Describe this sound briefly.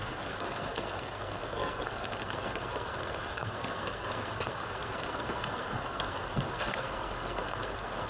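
A steady hiss fills the car's cabin, with scattered small clicks and scrapes of a utensil against a plastic takeaway container while he eats.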